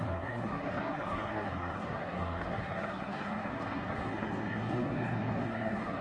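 GMC CCKW 353 six-wheel-drive truck's straight-six petrol engine running under light load as the truck drives slowly forward. The engine note rises a little about four and a half seconds in.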